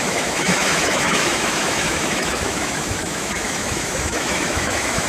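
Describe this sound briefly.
Sea waves washing against a breakwater.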